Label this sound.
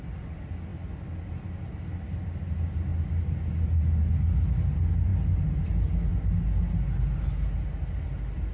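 rumble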